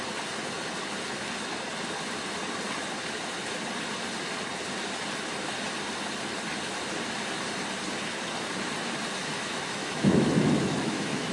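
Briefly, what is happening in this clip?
Steady rain falling.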